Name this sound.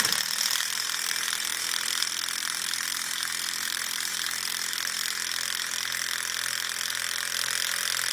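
impact driver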